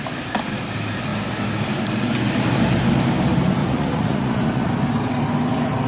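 Steam ironing station running as its boiler heats up: a steady hiss with a low hum that slowly grows louder.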